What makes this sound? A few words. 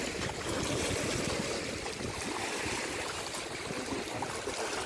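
waves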